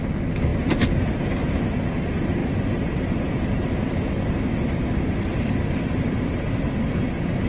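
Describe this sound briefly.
Steady low rumble of a car's engine running, heard from inside the cabin.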